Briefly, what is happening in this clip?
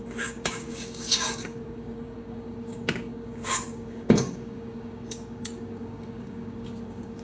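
Metal tablespoons clinking and scraping against a stainless steel mixing bowl while cookie dough is scooped out and dropped onto a baking sheet: a dozen or so sharp clinks.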